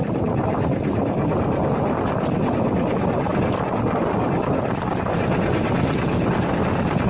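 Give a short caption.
Small outrigger fishing boat's engine running steadily under way, a loud, fast, even mechanical drone.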